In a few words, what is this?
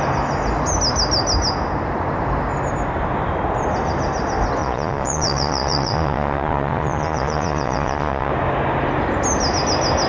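bird and train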